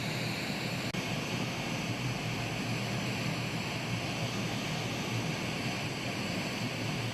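Hot air rework station blowing a steady stream of hot air through its nozzle: a constant rushing hiss over a low hum. It is reflowing solder to seat a replacement headphone-amplifier IC on a TV main board.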